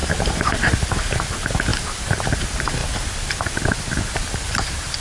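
Falling wet snow ticking on a Sony HDR-AS15 action cam's waterproof housing: irregular small ticks and crackles over a low rumble.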